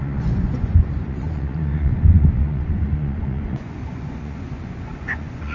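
Steady low outdoor rumble with a low hum, and a few soft thumps in the first half.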